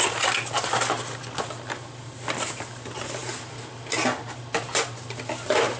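Hands handling cardboard packaging and small hardware parts on a desk: irregular clicks, taps and rustles, over a faint steady hum.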